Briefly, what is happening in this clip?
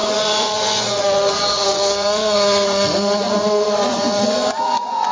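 Tuned two-stroke scooter engine held at high revs during a burnout, spinning the rear tyre in place, its pitch wavering slightly.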